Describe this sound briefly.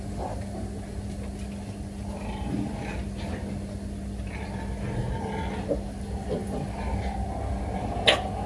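Domestic pigs grunting.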